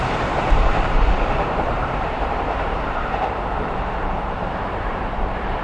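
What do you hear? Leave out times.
E653 series electric limited express train passing at speed, its wheels clattering over the rail joints.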